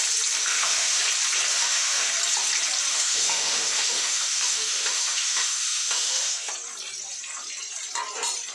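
Chopped onions sizzling as they hit hot oil in a steel kadhai, a loud steady hiss that starts as they go in and eases about six and a half seconds in.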